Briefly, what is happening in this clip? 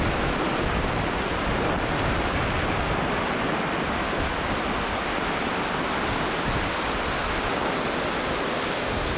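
Heavy rain pouring down in a dense, steady hiss.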